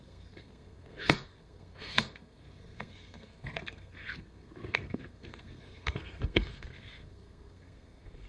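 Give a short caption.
Cardboard Apple Watch box being unwrapped by hand.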